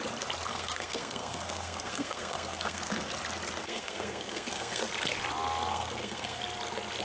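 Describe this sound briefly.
Steady pouring, trickling water, with a few sharp clicks or knocks scattered through it.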